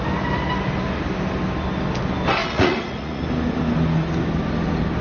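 Heavy mining machinery running at the loading face, the BelAZ 75710 haul truck and the electric rope shovel beside it, as a steady low drone. A short clatter ending in a knock comes about two and a half seconds in.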